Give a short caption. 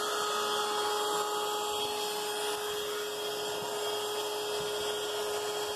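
Vacuum cleaner running steadily, its nozzle working over a car's floor carpet, with a steady rushing sound and a faint whine.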